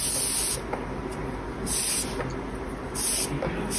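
Cotton cord being drawn through crochet stitches: four soft, faint swishing rubs, each under a second long.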